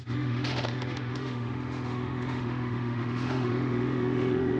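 Snowmobile engine idling steadily, with a little clattering and scraping about a second in.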